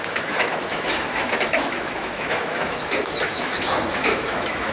rain: Severodvinsk, Russia - rain
Ночной дождь, капли стучат по карнизам окон.
Night rain drops tapping on the ledges of windows.
Recorded on Oktava MK-012 stereo set + SD MixPre-D + Tascam DR-100 mkII
Severodvinsk, Arkhangelsk Oblast, Russia